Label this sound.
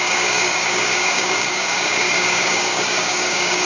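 drill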